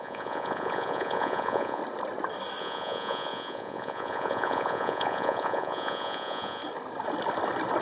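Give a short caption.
Scuba diver breathing through a regulator underwater.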